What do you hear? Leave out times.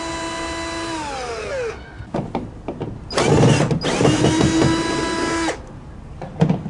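Cordless drill-driver working screws in the plastic casing of a Midea portable air conditioner.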